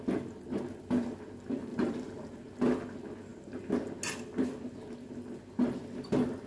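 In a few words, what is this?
kitchen utensils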